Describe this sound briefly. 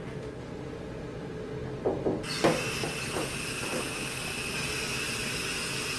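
Compressed CO2 gas hissing steadily through the line into the closed rat cage.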